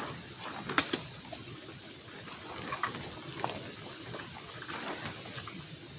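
Crickets chirping in a steady high-pitched chorus, with a few light clicks and knocks of gear being handled, the sharpest about half a second in.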